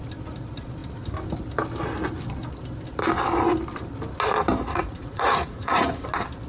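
Metal spoon scraping minced garlic off a plastic cutting board onto clams in their shells. It is quiet at first, then comes a scrape and a run of sharp taps and knocks in the second half.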